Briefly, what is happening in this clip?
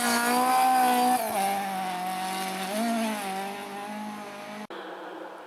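Rally cars passing on a gravel stage, engines revving hard with the pitch rising and dropping through gear changes over a hiss of tyres on loose gravel.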